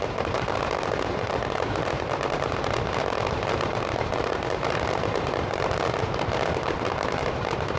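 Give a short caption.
Aerial fireworks display.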